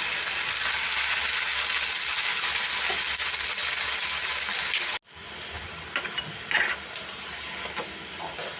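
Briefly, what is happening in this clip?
Onion and rice-flour fritter batter deep-frying in hot oil, a steady sizzling hiss with light pops.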